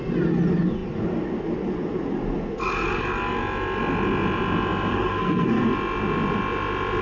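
Stepper motors of the desktop robot arms and conveyor on a Dobot colour-sorting line whining as they drive. A set of steady high tones glides down and stops about half a second in. A new set starts suddenly about two and a half seconds in, holds steady and cuts off sharply at the end.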